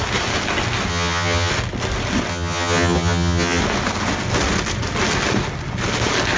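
Tissue paper crinkling and rustling as a wrapped package is unwrapped by hand, with a few sharper crackles about two and a half and three and a half seconds in.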